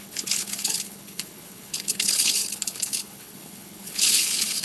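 Coffee beans poured from a cup into a hand coffee grinder, rattling in three short spurts.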